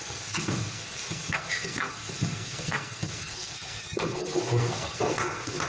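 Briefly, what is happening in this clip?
A hand vegetable peeler scraping down a white radish (mooli) in short strokes, each ending in a sharp click.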